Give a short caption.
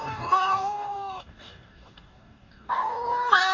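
Black-and-white domestic cat giving two long, drawn-out meows.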